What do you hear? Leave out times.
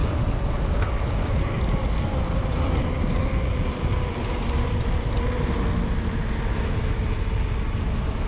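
Downhill mountain bike ridden fast on a race course.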